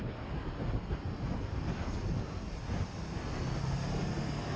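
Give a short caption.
Honda CB500X's parallel-twin engine running at road speed, its revs rising and falling as the throttle opens and closes, under heavy wind noise on the microphone.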